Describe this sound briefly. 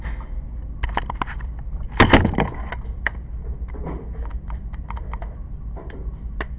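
Handling noise as the camera is moved and set down.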